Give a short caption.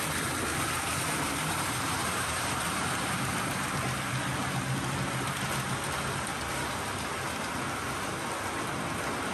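Model train rolling past on the track: a steady rush of metal wheels on the rails, with a low even hum underneath from the locomotive motors.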